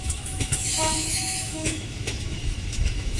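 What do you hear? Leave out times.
Train running along the rails: a steady wheel rumble.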